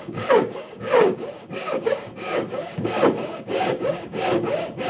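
Handmade Chinese wooden frame saw cutting a board by hand, with steady rasping push-and-pull strokes about two a second. The master judges its teeth properly set.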